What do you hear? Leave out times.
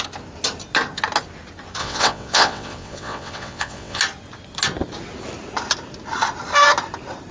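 Scattered sharp clicks and light knocks at irregular intervals, from handling a cooking pot on a portable gas stove.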